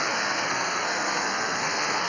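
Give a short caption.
Heavy rain pouring down, a loud, steady, even hiss of drops on the ground and roofs.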